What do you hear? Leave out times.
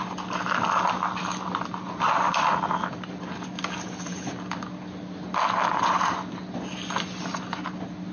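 Plastic toy excavator bucket scraped and tapped across a hard, dusty floor by hand: a series of short, irregular scrapes with clicks in between, over a steady low hum.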